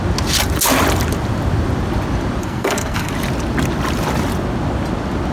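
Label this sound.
gravel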